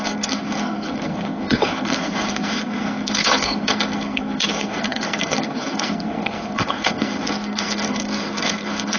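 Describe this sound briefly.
Bolt cutters snapping through the pushrods of a Harley-Davidson Milwaukee-Eight engine.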